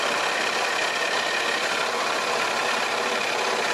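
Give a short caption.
Axminster AW405FS scroll saw running steadily, its blade cutting small pieces of 8 mm plywood.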